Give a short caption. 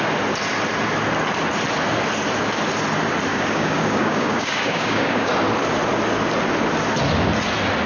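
Ice hockey play at rink level: a steady noisy wash of skates scraping across the ice, with scattered light clicks and knocks from sticks and puck.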